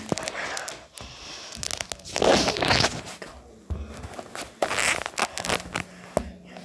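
Phone microphone being handled and rubbed against clothing: scattered clicks and scraping, rustling bursts, the loudest about two and a half seconds in and another about two seconds later.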